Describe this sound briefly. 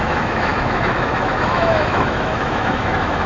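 Steady background of vehicle and boat engine noise at a boat ramp, an even rumble and hiss with no single engine standing out.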